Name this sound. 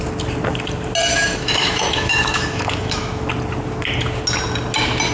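spoon and bowl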